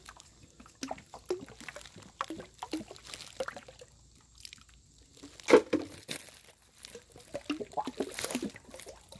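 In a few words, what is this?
pouring liquid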